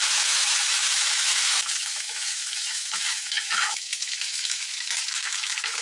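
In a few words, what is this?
frying pan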